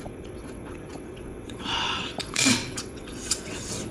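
A person eating sea snails: a short hiss about two seconds in, then a loud sharp mouth sound, with quieter chewing.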